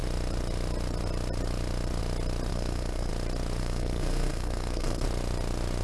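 Crashed quadcopter lying in grass with its motors still powered, giving a steady mechanical drone with rattling and scraping, swelling briefly about four seconds in.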